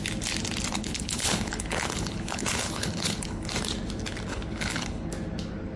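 Old trading cards being handled and flipped through, with a run of crinkling and sharp clicking, busiest in the first half and thinning out later.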